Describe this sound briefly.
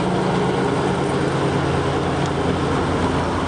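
TU6A narrow-gauge diesel locomotive hauling a train of flatcars past, its diesel engine running steadily.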